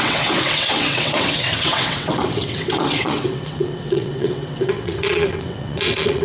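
Homemade chicken soup being poured from a stainless steel stockpot into a glass bowl: broth splashing and gurgling with the soft slop of vegetables and chicken pieces.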